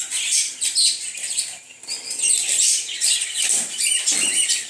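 Small birds chirping repeatedly, short high-pitched calls coming one after another.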